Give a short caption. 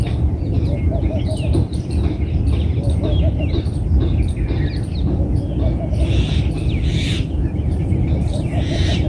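Small birds chirping and calling in short, scattered notes over a steady low rumble.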